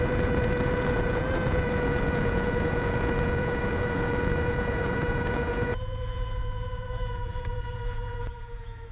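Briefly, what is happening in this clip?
The four 55 mm electric ducted fans of an RC C-17 Globemaster model give a steady, high-pitched whine.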